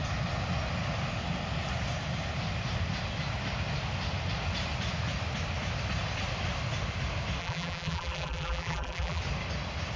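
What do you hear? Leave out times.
Freight train of enclosed autorack cars rolling past at steady speed, the wheels on the rails and the cars giving a continuous, even rumble.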